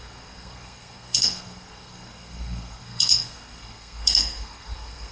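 Four faint, single computer mouse clicks, one to two seconds apart.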